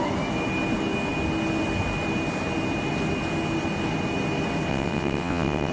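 Machinery of a HAIDA HD1100L servo-motor injection molding machine running: a steady whirring with a high motor whine that rises in pitch over the first half second and then holds.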